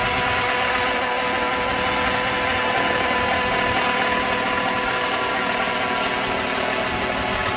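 Gas engine of a large radio-controlled model airplane running at a steady pitch.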